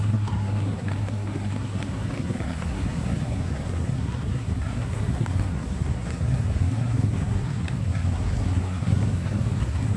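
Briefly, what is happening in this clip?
A car drives past on wet asphalt.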